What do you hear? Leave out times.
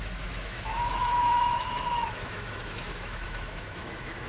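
Hornby OO model trains rumbling around the layout's track.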